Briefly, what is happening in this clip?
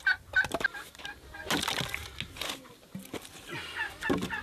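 An axe chopping and splitting firewood logs: several sharp blows with the wood cracking apart. Chickens cluck repeatedly between the blows.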